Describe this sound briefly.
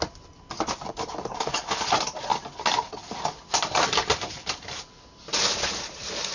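Cardboard and plastic pack wrappers of a Bowman's Best baseball card box crinkling, rustling and tearing as the box is opened and its packs are handled. The noise comes in irregular bursts with many small sharp clicks.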